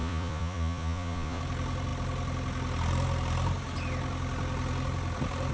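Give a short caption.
Steady, unchanging idling engine drone, low and even like a heavy diesel at idle.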